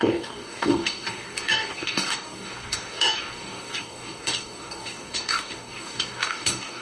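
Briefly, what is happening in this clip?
Metal spoons and chopsticks clinking against ceramic bowls in scattered small knocks while two people eat bowls of clam noodle soup, with noodle slurping.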